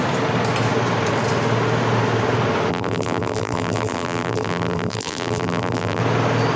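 A steady mechanical hum, like a fan running, with a sharp click about three and a half seconds in and a louder double click about five seconds in.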